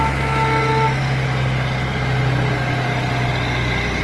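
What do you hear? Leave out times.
Trucks and a pickup passing close by with their engines running in a steady low hum.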